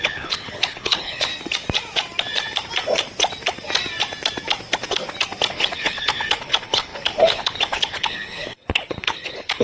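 A rapid, even clicking, about four clicks a second, with a brief break near the end, over faint voices.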